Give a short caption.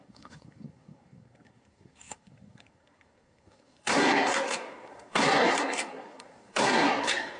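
Pump-action shotgun fired in two strings of three.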